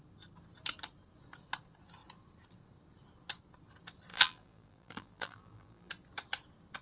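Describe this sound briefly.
Irregular sharp clicks and taps of a hard-plastic RC bulldozer being handled.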